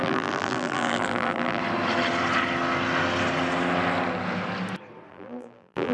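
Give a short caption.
Several GT4 race car engines running hard together as a pack of cars drives through a corner and accelerates away, their pitches overlapping and shifting.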